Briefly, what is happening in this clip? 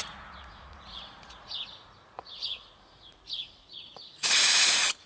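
Aerosol can of silver spray paint spraying in bursts.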